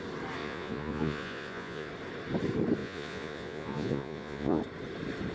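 Rice combine harvester running steadily as it cuts the crop, a constant machine hum. Wind buffets the microphone in several louder gusts.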